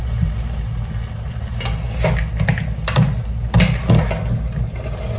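Metal spoon clinking and scraping against a stainless steel pan while food is stirred, with a few sharper knocks in the second half, over a steady low hum.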